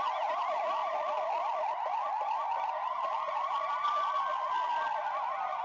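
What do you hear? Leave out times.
Many police car sirens sounding at once in a loud, continuous din.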